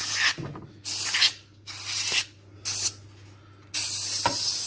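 Compressed air hissing in short blasts over a water-washed motherboard, driving water out of the chips and memory slots. Four brief blasts come about a second apart, then a steady blast starts about four seconds in.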